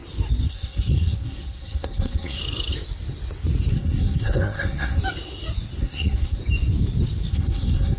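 Wind gusting on the microphone, with a bird calling a quick run of short notes about halfway through and a few fainter, higher bird notes around it.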